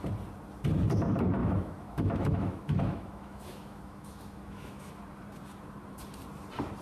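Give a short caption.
Wardrobe panels being handled and fitted together.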